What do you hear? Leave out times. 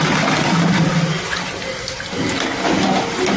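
Coconut oil sizzling and crackling in a steel kadai around frying banana chips, with scattered sharp clicks and rattles as the crisp chips are scooped out with a wire spider strainer.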